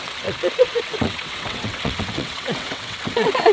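Steady rain-like splashing of a pond fountain's spray, with scrapes and bumps from a plastic kayak being shoved across grass toward the water. A voice sounds briefly about half a second in and again near the end.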